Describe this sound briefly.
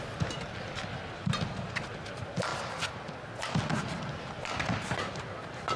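Badminton rally.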